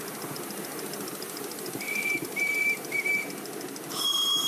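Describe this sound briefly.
Miniature ride-on steam locomotive running along its track with a steady mechanical running noise.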